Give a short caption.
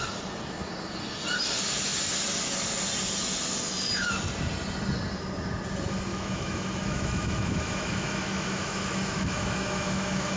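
Comeng electric multiple unit train pulling in and standing at a platform, with a steady hum from the train.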